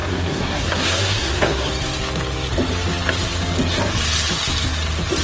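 Wooden spatula stirring a hot, sizzling sweet-and-sour sauce in a pan as cornstarch slurry is worked in to thicken it, with a few sharp knocks of the spatula against the pan. A steady low hum runs underneath.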